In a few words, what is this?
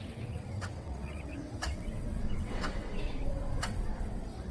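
clock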